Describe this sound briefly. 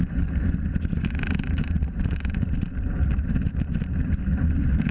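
A mountain bike running fast downhill on a rocky dirt trail: tyre rumble and frame rattle under heavy wind buffeting on the microphone.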